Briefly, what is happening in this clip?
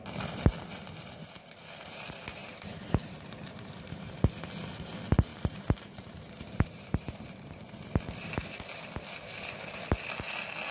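Stick (MMA) welding arc from a 4 mm LB-52U low-hydrogen electrode on a MultiPro VRD MMA 400 inverter welder, crackling and sizzling with dense sharp pops.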